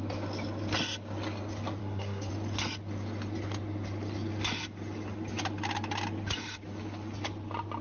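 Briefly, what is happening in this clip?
Automatic aluminium can seaming line running: a steady low machine hum with empty aluminium cans clinking and clanking irregularly against each other and the conveyor guide rails.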